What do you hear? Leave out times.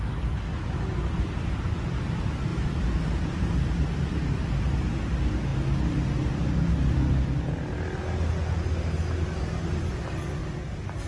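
Steady low outdoor rumble that goes on throughout.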